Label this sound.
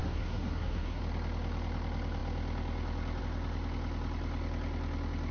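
tractor engine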